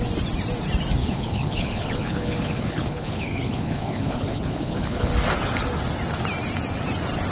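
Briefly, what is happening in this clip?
Rural outdoor ambience: a steady high-pitched insect hum, with faint bird chirps scattered through it.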